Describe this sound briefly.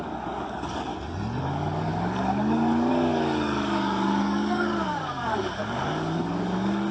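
Small truck's engine revving up and easing off again and again.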